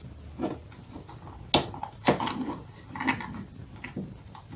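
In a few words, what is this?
hot glue gun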